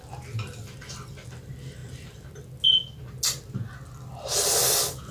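Rice noodles slurped from chopsticks in one noisy draw lasting under a second, near the end. Shortly before it, a brief high squeak and a sharp click, from the chopsticks and the glass bowl.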